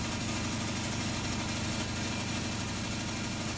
This is the biggest dump of Belgium. We are here in the factory producing electricity with the gas. This is the sound of a turbine.
Court-St.-Étienne, Belgium, 2 October 2016